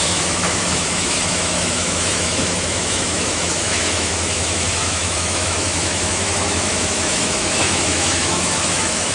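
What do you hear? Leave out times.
Liton MHZ1560AX600II automatic finger-joint machine line running: a constant low hum under a loud, even hiss of machinery.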